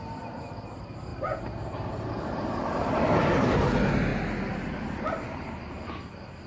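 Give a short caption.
A car drives past.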